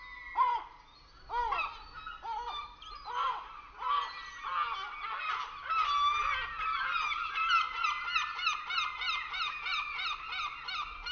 At 2am the gulls take over, robbing waste bins and combing every inch for food scraps left by holidaymakers of the day.
I realised too late that my fur covered lavaliers might look like a tasty treat to a hungry gull but luckily they survived.
Watch out for the volume peaks if you are listening with headphones.
England, United Kingdom, 13 July 2021, 02:00